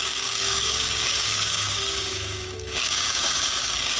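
Electric drill running at slow speed, turning a floating brake rotor bobbin with a steady whirring hiss; it stops briefly about three seconds in and starts again. The bobbins are being worked loose of corrosion and brake dust, the cause of a pulsing front brake lever.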